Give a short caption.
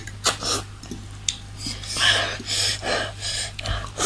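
People eating spicy noodles: chewing, with short breaths and a few sharp clicks of cutlery against glass bowls.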